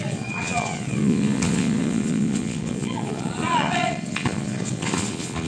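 Players and onlookers shouting during an outdoor pickup basketball game. Scattered thuds from the ball and footsteps on the concrete court run under the voices, with louder calls near the start and about three and a half seconds in.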